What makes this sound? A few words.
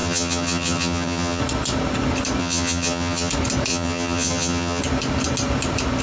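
switch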